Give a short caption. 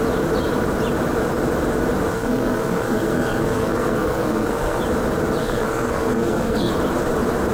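A steady, loud buzzing hum that holds an even level throughout, with faint short high chirps scattered through it.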